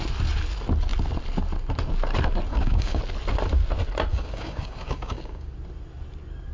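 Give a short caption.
Plastic wrapping on a trading-card box being torn and crinkled off.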